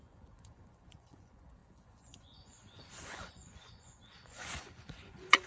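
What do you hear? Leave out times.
Ground coffee tipped and shaken from a glass jar into a paper filter dripper.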